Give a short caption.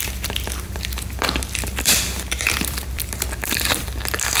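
A thin plastic slime container being flexed and squeezed, its walls crinkling and crackling, as sticky slime peels away from the plastic.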